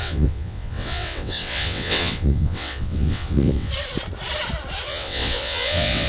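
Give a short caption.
A 1/8-scale rock crawler RC car's motor and gears whine as it crawls over rock, with its tyres scraping and scrabbling on the stone.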